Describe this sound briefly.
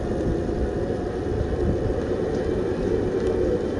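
Riding noise from an e-mountain bike with a Bafang BBS02 mid-drive motor under power: a steady rumble of wind and tyres on asphalt with a faint motor whine, getting a little louder late on as the bike speeds up.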